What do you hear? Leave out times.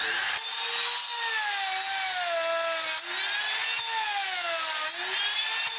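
Compact trim router cutting a circle in MDF on a circle jig: its motor whine rises and falls in pitch in repeated waves as the bit loads and unloads around the cut.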